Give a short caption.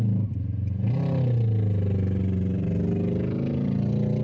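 Volkswagen SpaceFox's engine heard from inside the cabin while driving.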